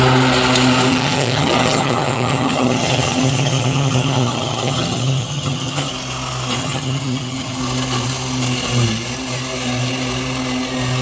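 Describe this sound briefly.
Ryobi battery-powered electric riding mower running as it drives across the lawn: a steady electric hum with small dips along the way.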